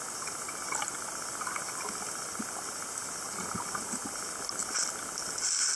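Underwater ambience heard through a waterproof camera housing: a faint steady hiss with scattered small clicks and taps. A sharp click comes about four and a half seconds in, and a louder brief rush of hiss follows about five and a half seconds in.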